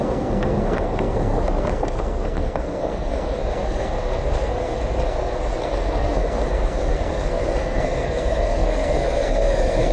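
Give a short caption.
A 16 mm scale live steam model train running past on garden track.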